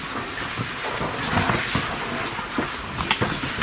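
Shuffling footsteps, clothing rustle and small knocks as a group of people moves through a small room.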